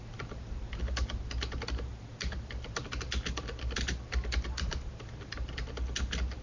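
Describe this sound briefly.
Typing on a computer keyboard: quick, irregular runs of key clicks, as an address is entered.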